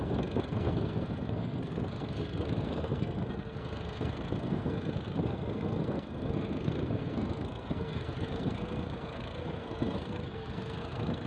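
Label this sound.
tractor engine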